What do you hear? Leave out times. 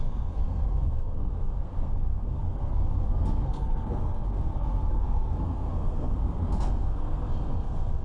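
Steady low rumble of a tram-train heard from inside its driver's cab while running at low speed, with scattered sharp clicks and a faint steady tone on top.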